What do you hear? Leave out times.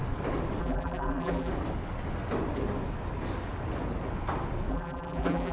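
A steady low rumble with wind buffeting the microphone, and some muffled, indistinct voice sounds.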